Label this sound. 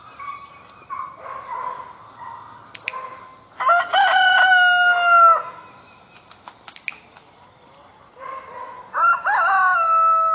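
rooster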